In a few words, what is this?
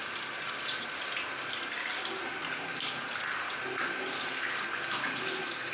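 water tap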